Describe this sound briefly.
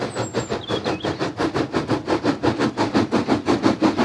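Colliery steam locomotive working past with a train of empty wagons.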